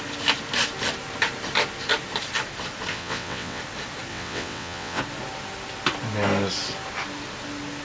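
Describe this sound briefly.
Edge of a plastic card scraped in short quick strokes across wet watercolour paint on paper, lifting out the shapes of small stones.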